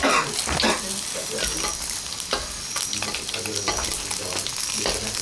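Small seluang fish frying in hot oil in a wok, sizzling, while a metal spatula scrapes and clinks against the wok as the crisp-fried fish are lifted out, with the loudest scrapes about half a second in.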